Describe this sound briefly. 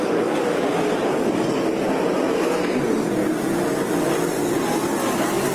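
A pack of sprint cars racing past, their V8 engines blending into one loud, steady drone.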